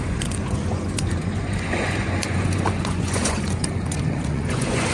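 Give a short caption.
Wind gusting over the microphone, swelling and fading, over a faint steady low engine hum, with a few sharp clicks.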